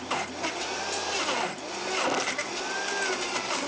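High-powered countertop blender running hard, crushing frozen strawberries, bananas and dates into a thick ice-cream mix while a tamper pushes the fruit down onto the blades. The motor's pitch wavers up and down as the load shifts, with scattered clicks from the chunks hitting the jar.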